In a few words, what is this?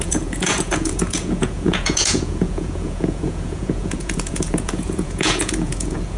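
budgie pecking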